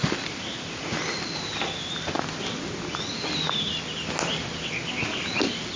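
Small birds calling in the trees, in quick runs of three short high chirps and longer calls that rise and fall. Under them are a few slow footsteps on a gravel path, one sharper than the rest a little under four and a half seconds in.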